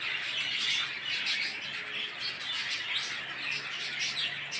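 A flock of young Euro line budgerigars chattering: many short, overlapping chirps and squawks, keeping up a continuous warble.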